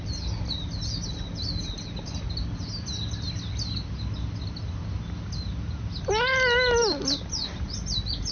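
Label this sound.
cat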